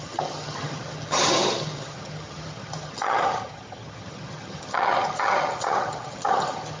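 Chef's knife knocking on a plastic cutting board as garlic cloves are cut: about six sharp knocks, each with a brief ring, two spaced apart and then four in quicker succession in the second half.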